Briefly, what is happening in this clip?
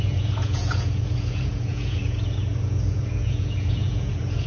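Outdoor background: a steady low mechanical hum.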